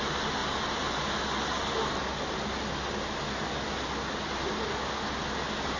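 Heavy rain falling in a steady, dense hiss.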